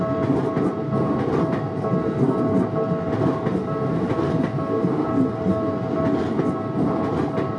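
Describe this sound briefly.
Electric commuter train running over the tracks at the crossing: a steady rumble of wheels on rail.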